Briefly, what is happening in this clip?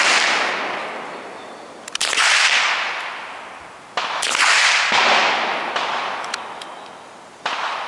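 Rifle shots on an outdoor firing range.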